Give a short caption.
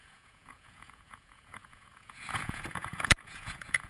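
Skis sliding and scraping on packed snow during a downhill run, heard from a camera worn by the skier. The rushing noise comes in a few louder swells with quieter gliding between.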